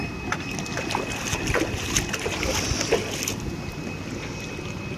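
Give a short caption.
Jet ski engine running steadily at low speed a short way off, a low even rumble.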